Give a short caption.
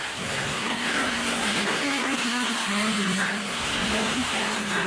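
Shredded potato stir-frying in a large wok: a steady sizzle, with the metal spatula scraping and clacking against the wok from time to time.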